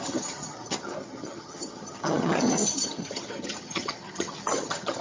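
German Shepherd puppies play-fighting over a plastic bowl on a concrete floor: scattered clicks and scrapes, with one louder, rough scuffle of under a second about one and a half seconds in.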